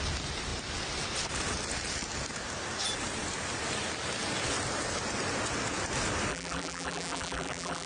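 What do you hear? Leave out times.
Storm-force cyclone wind with heavy driving rain.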